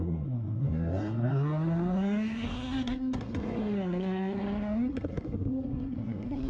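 A Volkswagen Golf hatchback's engine revving hard as it pulls away, its pitch climbing steadily, dropping at an upshift about two and a half seconds in, climbing again, then dropping at a second upshift about four and a half seconds in and settling into a lower, steadier note.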